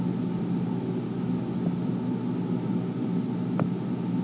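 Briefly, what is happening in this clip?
Steady low background hum of room noise, with a few faint, brief clicks scattered through it.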